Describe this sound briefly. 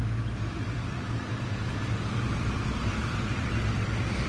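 An engine's low, steady drone that grows gradually louder.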